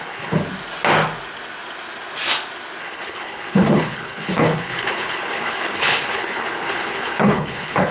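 Bundles of banknotes being set down and dropped into a hollow plastic currency box, giving a series of short dull knocks and thuds in irregular groups, about nine in all.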